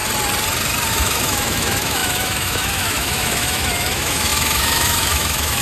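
Electric motors and geared drivetrains of RC crawler trucks, two Traxxas TRX-4 Defenders and an Axial SCX10 III Jeep Gladiator, whining as they crawl through sand. The pitch wavers up and down with the throttle, over a steady low rumble.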